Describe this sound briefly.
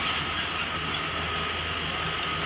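Mini excavator's diesel engine running steadily under working load, with a steady high-pitched whine over it.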